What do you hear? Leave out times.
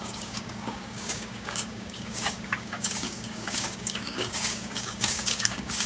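Close chewing and mouth sounds of a person eating chicken biryani by hand: a string of soft, irregular wet clicks over a steady low hum.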